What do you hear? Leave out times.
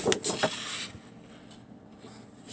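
Sheets of card and paper being handled: intermittent rustling and sliding as the sheets are turned over and moved, with a few sharp clicks as they are set down.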